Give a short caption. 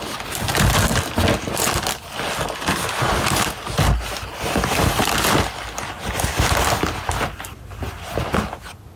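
Plastic courier mailer bag crinkling and tearing as it is ripped open by hand and the jeans inside are pulled out.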